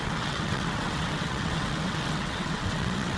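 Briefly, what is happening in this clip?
Steady low drone of idling vehicle engines and road traffic noise.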